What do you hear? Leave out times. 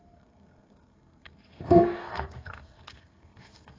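Paper picture-book pages being handled and turned.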